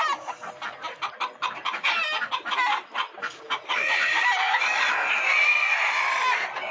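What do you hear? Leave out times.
A large flock of Sonali chickens, roosters among them, clucking busily with many overlapping short calls.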